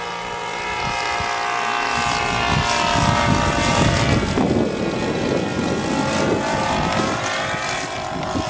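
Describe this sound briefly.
26cc petrol engine of a Seagull Edge 540 radio-control model aeroplane running at high throttle through take-off and climb-out. Its pitch rises and falls as the plane flies away.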